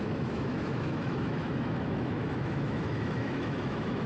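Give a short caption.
Freight train of stake flat wagons, some loaded with steel beams and plates, rolling steadily past. Its wheels and wagons make a loud, continuous noise on the rails.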